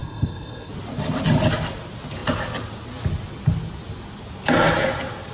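Chef's knife cutting and scraping the peel off green bananas on a wooden cutting board: a few soft knocks, a scraping stretch about one and a half seconds in, and one sharp knock on the board about four and a half seconds in, the loudest sound.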